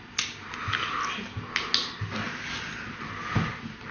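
A handful of sharp clicks and taps at irregular intervals, with one of the sharpest near the end.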